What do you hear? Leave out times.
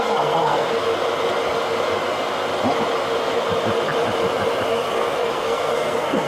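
A hand-held hair dryer running steadily.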